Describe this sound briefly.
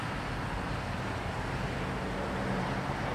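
Road traffic moving through a busy intersection: a steady wash of car and pickup engines and tyre noise.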